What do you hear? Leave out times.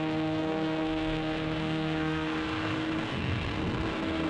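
RC airplane's motor and propeller heard at very close range, running at a steady high pitch over a steady hiss.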